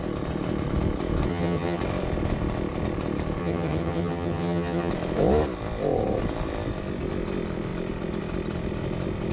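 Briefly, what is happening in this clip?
Two-stroke engine of an Echo PAS-280 power head with a pole saw attachment, running steadily.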